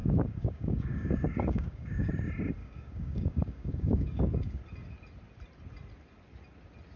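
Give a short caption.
Wind buffeting the phone's microphone in gusts.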